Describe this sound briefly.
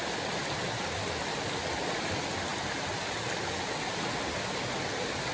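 Steady, even rushing noise of outdoor ambience, with no distinct events.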